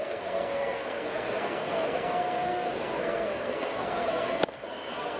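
Ballpark crowd murmur with scattered distant voices, and a single sharp pop about four and a half seconds in.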